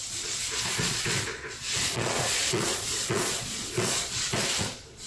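Cloth rag rubbing black furniture wax onto a painted drawer front in quick back-and-forth strokes, about two a second, stopping about four and a half seconds in.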